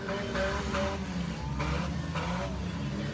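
Several compact cars' engines revving hard on a dirt arena, with tyres spinning and a few sharp bangs of bodywork as the cars ram each other.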